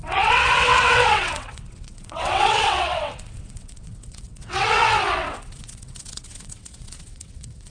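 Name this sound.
voice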